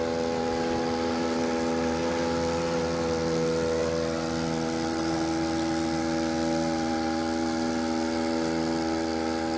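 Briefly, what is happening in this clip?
Homemade mud motor's little 43cc brush cutter engine running steadily under way, its pitch holding even with only slight swells and dips in loudness as the boat passes.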